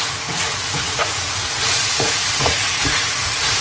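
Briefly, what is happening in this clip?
Diced chicken, mushrooms and peppers sizzling in a frying pan as they are stirred with a spoon, the spoon knocking against the pan now and then.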